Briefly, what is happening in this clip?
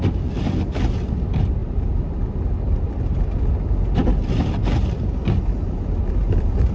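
Car driving on a snow-covered road, heard from inside the cabin: a steady low rumble of engine and tyres, with three clusters of brief hissing swishes.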